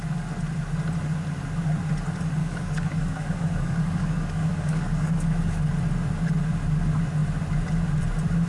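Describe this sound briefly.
Vehicle engine running steadily at low speed while the vehicle drives along a sandy dirt track, heard from inside the cab.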